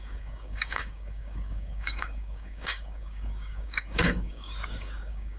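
Hand blind-rivet tool (pop riveter) clicking as a pop rivet is seated in its nose and pressed into place on a metal plate: a handful of short, sharp, irregular metallic clicks, the loudest about four seconds in.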